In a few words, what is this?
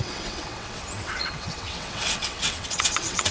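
outdoor ambience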